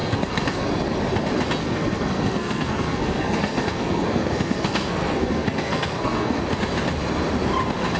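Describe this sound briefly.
Freight train cars rolling steadily past at close range, a continuous rumble of wheels on rail.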